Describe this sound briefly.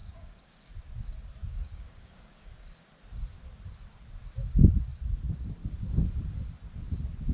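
Crickets chirping in a steady, evenly pulsing high trill.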